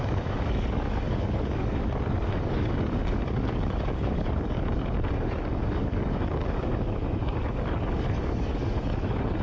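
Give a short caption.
Steady wind rush and road noise while riding a motorcycle.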